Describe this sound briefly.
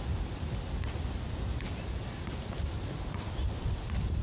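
A basketball being dribbled on a concrete court.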